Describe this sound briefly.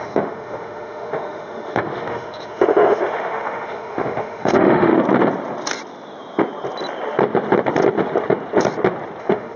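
Aerial fireworks going off in a rapid barrage: sharp shell reports over a dense rattling crackle.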